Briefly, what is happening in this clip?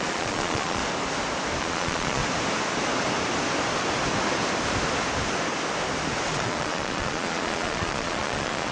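Sea surf breaking and washing over a boulder beach below a cliff.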